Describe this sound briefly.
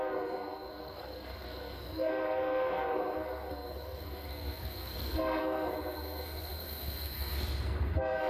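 Diesel freight locomotive's air horn sounding the grade-crossing signal as the train approaches: the tail of a long blast.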